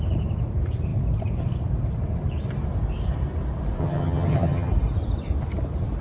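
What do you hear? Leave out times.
Outdoor ambience.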